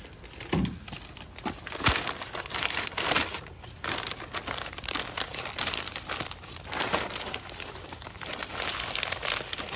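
Hands working with small plastic plant pots and potting soil: a thump, a sharp knock about two seconds in, then scattered rustling and crackling as soil is handled.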